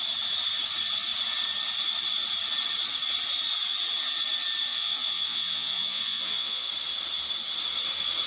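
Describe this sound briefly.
Sawmill band saw ripping a mahogany log into planks: a steady high-pitched blade whine over the hiss of the cut.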